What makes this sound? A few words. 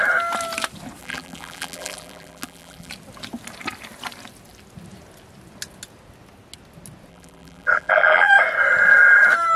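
rooster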